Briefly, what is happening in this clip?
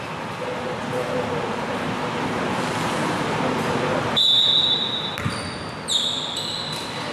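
A basketball being dribbled on a hardwood gym floor, with players' and bench voices calling out and echoing in a large hall.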